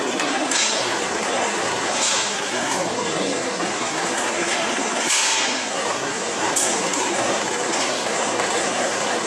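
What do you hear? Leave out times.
Steady metallic rumble of a loaded stainless-steel basket of cans rolling on the rollers of a transfer trolley.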